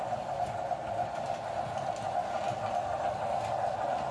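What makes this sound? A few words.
model train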